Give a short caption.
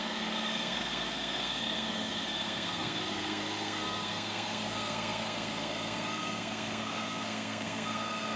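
JLG 400S telescopic boom lift running.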